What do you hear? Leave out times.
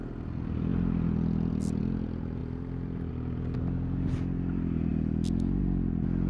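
Honda CBR250R single-cylinder motorcycle engine.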